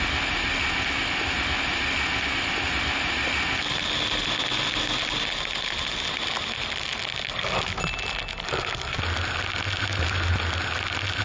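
Snowplow truck at work: a steady engine drone under a noisy rush of plowing and road noise, changing abruptly several times.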